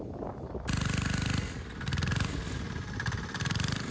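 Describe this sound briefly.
Small 196cc single-cylinder diesel engine on a go-kart under throttle.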